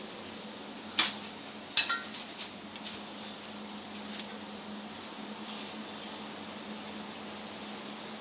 berlin, maybachufer: supermarkt - the city, the country & me: last day in the life of a supermarket
shopping in a supermarket (soundwalk)
the city, the country & me: january 7, 2012
Berlin, Germany